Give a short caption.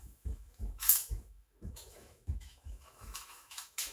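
Clicks and light knocks from handling a small round retractable tape measure.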